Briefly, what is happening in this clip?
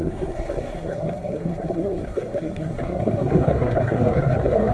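Muffled underwater water noise.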